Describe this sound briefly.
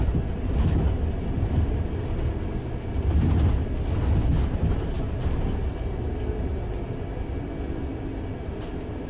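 Scania OmniLink three-axle bogie bus with a biodiesel engine driving, heard from on board.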